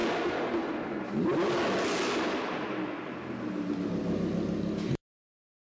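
Lamborghini Huracán LP610-4's V10 revving loudly through a Fi valvetronic catback exhaust with the valves open. A quick rev rises about one and a half seconds in, then the engine settles back toward idle before the sound cuts off suddenly about five seconds in.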